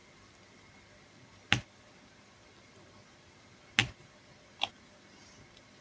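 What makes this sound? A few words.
drill pen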